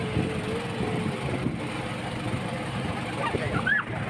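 Small wooden boat's motor running steadily as the boat moves over the water, a dense low rumble, with wind on the microphone. A voice calls out briefly near the end.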